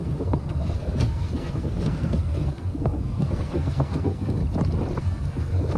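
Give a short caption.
Strong wind buffeting the microphone over choppy water rushing and slapping against a sailing kayak's hull in rough surf.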